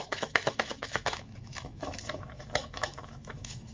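A tarot deck being shuffled by hand: quick clicking and fluttering of cards, densest in the first second and a half, then sparser and quieter.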